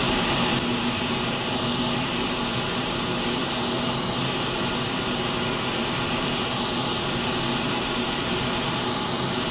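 Hot air rework station blowing a steady hiss of hot air onto a MOSFET power-stage chip, heating the board to melt the solder so the shorted chip can be lifted off.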